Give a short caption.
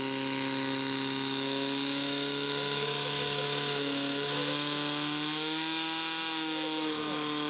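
Portable fire pump's petrol engine running close by at full speed.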